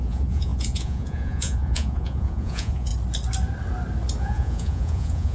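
Irregular sharp metallic clicks and taps of hand tools and small parts, a few in a quick cluster, as the oil filter cover is fitted back onto a Yamaha Raptor 700R engine, over a low steady hum.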